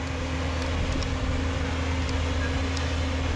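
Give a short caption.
Diesel engine of a JCB tracked excavator running steadily under hydraulic load while it digs and loads a dump truck, its pitch lifting slightly now and then as the boom and swing work.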